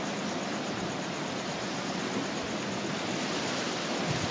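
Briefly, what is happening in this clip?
Strong wind blowing through trees.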